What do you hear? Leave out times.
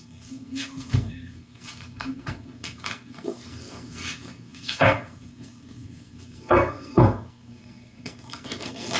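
A deck of tarot cards shuffled by hand, a soft rustle of cards broken by four sharp knocks of the deck against the table.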